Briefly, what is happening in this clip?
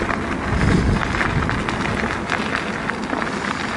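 Wind buffeting the microphone over the rumble of mountain bike tyres rolling along a gravelly lane, with scattered small irregular clicks and rattles.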